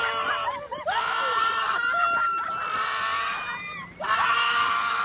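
People screaming on an amusement-park thrill ride: a few short cries, then two long, high screams, the second starting about four seconds in.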